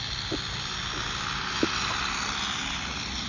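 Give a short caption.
Losi Mini-T 1/18-scale electric RC truck driving across asphalt.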